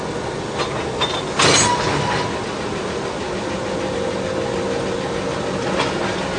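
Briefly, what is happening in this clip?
Alco diesel locomotive engines running with a steady hum.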